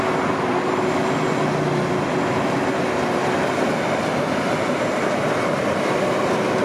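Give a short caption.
Massey Ferguson S8740 tractor's six-cylinder diesel engine working under load as it pulls an MF 2270XD large square baler baling hay, with the running baler adding its mechanical clatter. The rig drives past close by, giving a steady, loud din with a constant hum.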